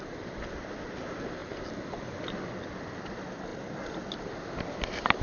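Steady rushing outdoor noise, with a quick cluster of sharp clicks and knocks about five seconds in from a mountain bike being carried on foot over rocks.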